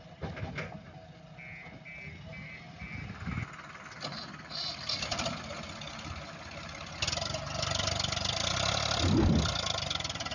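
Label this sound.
tractor engine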